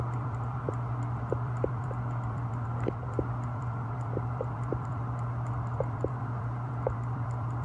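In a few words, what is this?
hum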